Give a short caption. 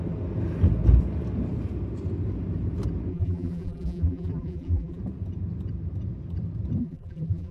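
Road and engine noise inside a moving car: a steady low rumble.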